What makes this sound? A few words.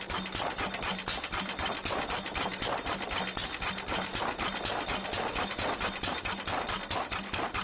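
stationary engine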